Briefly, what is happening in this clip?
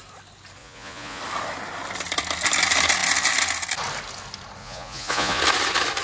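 Many marbles rolling and clattering down a handmade wooden marble run: long waves of dense rattling and clicking that swell and fade over and over.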